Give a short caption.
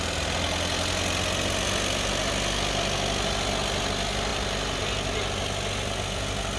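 Vintage Allis-Chalmers farm tractor engine running steadily at low, idle-like speed while the tractor creeps along.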